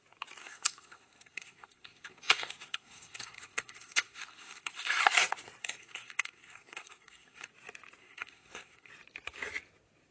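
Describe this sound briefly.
Lip balm packaging being unwrapped by hand: packaging tearing and crinkling, with sharp clicks and handling noise.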